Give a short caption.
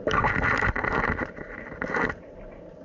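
Handling and water noise from an underwater camera being put into a river.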